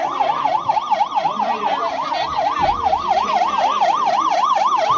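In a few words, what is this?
fire alarm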